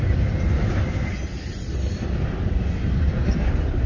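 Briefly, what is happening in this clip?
Freight train cars rolling steadily past, wheels clattering over the rails.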